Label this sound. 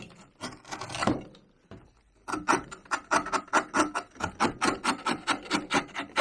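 carving tool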